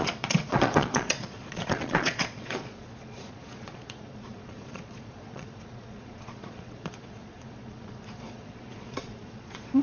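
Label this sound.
zipper lock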